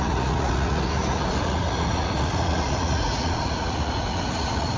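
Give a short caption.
Petromax 250 CP pressure kerosene lantern burning, its burner giving a steady hiss.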